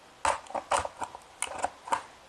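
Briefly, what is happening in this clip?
Cardboard retail box and clear plastic tray being opened by hand: stickers peeled off, with crinkling and crackling and a few sharp snaps.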